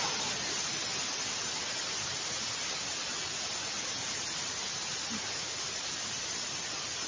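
Home-built brass ArcJet thruster firing: compressed air hissing steadily out of its nozzle while an electric arc heats it. The hiss is loudest at the very start, then holds level.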